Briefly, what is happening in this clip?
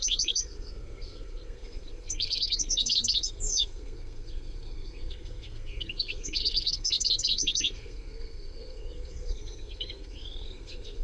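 European goldfinch singing.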